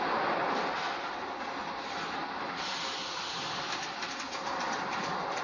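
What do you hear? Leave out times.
Steady running noise of sawmill lumber-handling machinery, with a faint hum and irregular clacking and rattling throughout.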